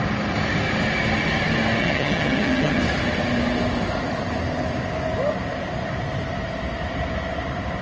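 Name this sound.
tram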